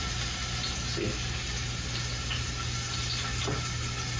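Marinated oxtail pieces frying in hot oil in a stainless steel pot, a faint steady sizzle with a couple of soft knocks as pieces go in, over a low steady hum.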